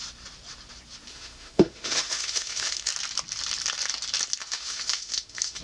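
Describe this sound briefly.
Clear plastic fortune-cookie wrapper crinkling as hands twist and pull at it, trying to tear it open.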